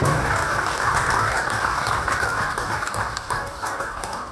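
Applause from a small audience and the panel, with a low thump about half a second in, dying away near the end.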